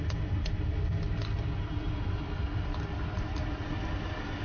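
Wood fire burning in a Winnerwell tent stove: a steady low rumble with scattered sharp crackles and pops from the burning wood.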